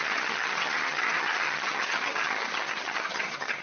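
An audience applauding, the clapping dense and steady, then thinning and dying away near the end.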